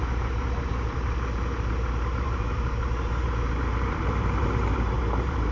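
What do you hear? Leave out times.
Diesel engines of an excavator and a tipper truck running steadily.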